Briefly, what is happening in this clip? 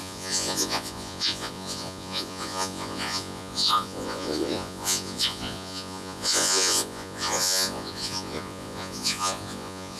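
Close-up chewing and wet mouth sounds of people eating a soupy meal of pork, greens and rice by hand, with scattered smacks and clicks.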